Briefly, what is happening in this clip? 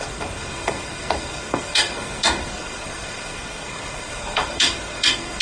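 Light, sharp metallic clicks at irregular intervals.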